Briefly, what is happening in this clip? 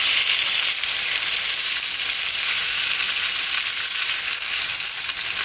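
Mashed potatoes frying in ghee in a pan, sizzling steadily as their water cooks off.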